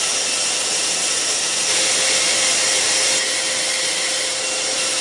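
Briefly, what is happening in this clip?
Vacuum cleaner running steadily for dust extraction, together with a small handheld belt sander at slow speed grinding wood with an 80-grit belt.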